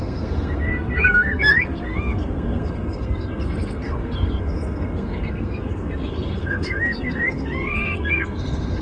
Bethells Beach, New Zealand - Dunes
6 September